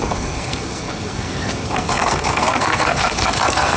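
A chopstick scraping rapidly around a metal ladle, stirring dalgona sugar. The fast, even scraping starts about two seconds in.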